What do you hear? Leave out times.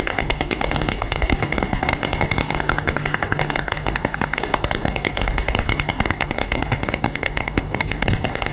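White storks clattering their bills: a long, rapid rattle of clicks.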